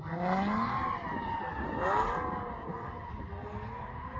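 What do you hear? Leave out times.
Nissan 370Z NISMO's naturally aspirated V6 revving up and down again and again as it drifts, its rear tyres squealing in a long, steady skid.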